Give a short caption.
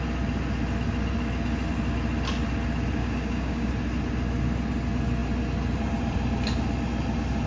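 Steady drone of heavy truck engines idling, with a strong low hum.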